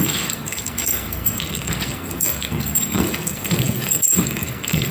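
A hand mixing a thick batter with chopped bamboo shoots in a steel bowl: irregular wet squelching strokes, with light clinks from bangles on the wrist.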